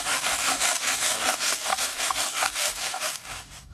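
Rapid, even back-and-forth scraping with a gritty rasp, about seven strokes a second, from excavation work in shell-midden soil.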